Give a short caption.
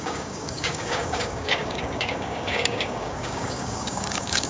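City street ambience: a steady wash of traffic noise with a few short, sharp clicks or taps over it.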